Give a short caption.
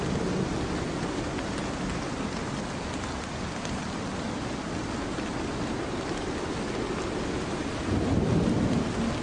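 Steady heavy rain falling, with low rolls of thunder rumbling in several times.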